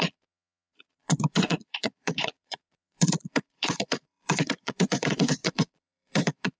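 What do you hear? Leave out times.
Typing on a computer keyboard: quick runs of keystrokes broken by short pauses.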